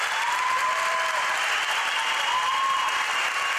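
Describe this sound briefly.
A large audience applauding.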